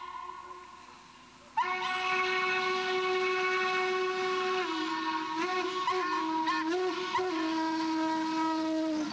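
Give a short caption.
Norfolk & Western 1218, a 2-6-6-4 articulated steam locomotive, blows its steam whistle: a brief toot.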